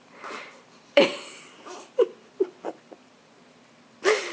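A toddler squealing and giggling from inside a cabinet: a louder squeal about a second in, three short chirps a little later, and another louder, falling squeal near the end.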